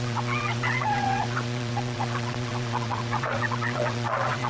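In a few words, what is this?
chicken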